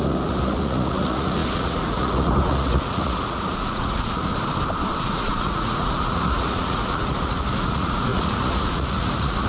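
Steady, loud rush of whitewater rapids heard close up from a kayak on the river.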